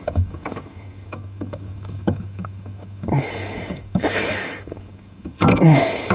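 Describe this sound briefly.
Irregular metal clicks, knocks and scrapes from the clutch pedal assembly under the dash of a Ford Mustang GT350 as the old two-stage clutch spring assist is pried and prodded out by hand.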